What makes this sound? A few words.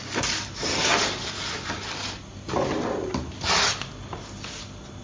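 paper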